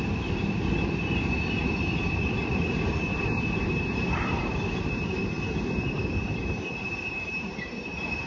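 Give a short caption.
Freight train rolling through a curve: a dense low rumble of wheels on rail.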